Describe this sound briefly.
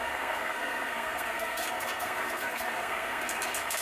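Clinks and a scrape of steel on steel as a hot bar, pressed into a U in a fly-press collar jig, is worked free of the jig blocks and lifted out with tongs.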